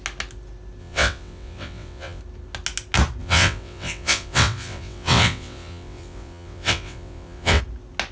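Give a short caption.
Track spike shoes stepping on a plastic pocket calculator: irregular sharp clicks and taps as the metal spike pins and soles press on its case and keys, a few of them much louder than the rest.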